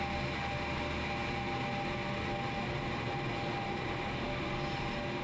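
Chairlift station machinery running: a steady mechanical hum and whine from the bullwheel, rollers and rails, holding a few constant tones.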